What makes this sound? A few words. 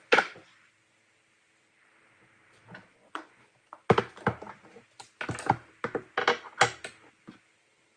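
measuring cup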